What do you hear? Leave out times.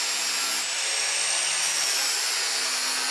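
Right-angle grinder, held in a blade-sharpening jig, grinding the steel edge of a lawn mower blade.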